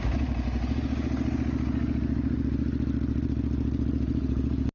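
Ducati Monster S4R's Testastretta V-twin with a Termignoni exhaust firing up off the starter and running steadily, the sound cutting off abruptly near the end.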